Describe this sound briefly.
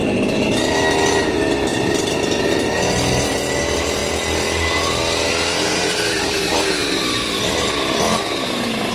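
Small petrol engine of a brush cutter (grass cutter) ticking over.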